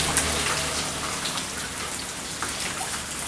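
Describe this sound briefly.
Heavy rain on a rooftop, a steady hiss with many separate drops ticking sharply.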